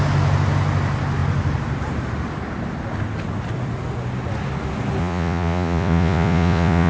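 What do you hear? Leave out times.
Airbus A330-200F jet engines during the landing rollout.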